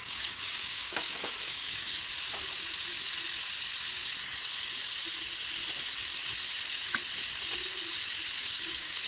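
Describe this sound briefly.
Gas welding torch flame hissing steadily as filler rod is melted into a cast aluminium motorcycle engine case, with a few sharp pops.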